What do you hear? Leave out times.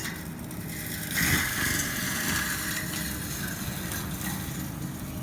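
Kubota compact track loader's diesel engine running under load while its forest mulcher head grinds through brush and trees, with several sharp cracks of wood breaking. Short runs of high, evenly spaced beeps from a back-up alarm come and go a few times.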